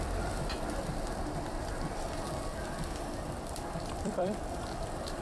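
Meat sizzling on a tabletop Korean barbecue grill, a steady frying hiss with scattered small pops. A brief hum of a voice about four and a half seconds in.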